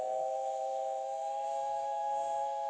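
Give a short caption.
Steam locomotive whistle on JNR Class 8620 No. 8630: a sudden hiss of steam.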